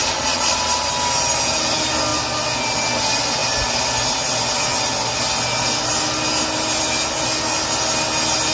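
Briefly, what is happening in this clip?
Benchtop table saw cutting red oak flooring strips, its motor whine dipping in pitch each time the blade takes the load.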